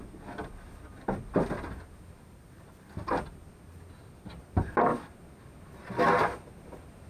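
Irregular scraping and knocking as a person crawls and works on the dirt floor of a crawl space under a house: about six short scrapes, the sharpest and loudest a little after four and a half seconds in, and a longer scrape about a second later.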